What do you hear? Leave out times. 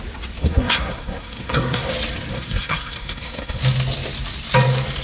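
Bacon sizzling on a Blackstone flat-top griddle, with a metal spatula scraping and clicking against the steel cooktop as cooked strips are lifted and piled aside.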